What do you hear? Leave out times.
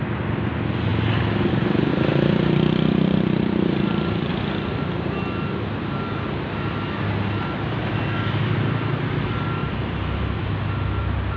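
Construction-site machinery.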